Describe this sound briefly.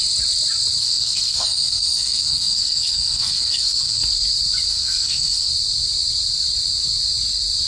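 Steady, high-pitched chorus of crickets and other insects.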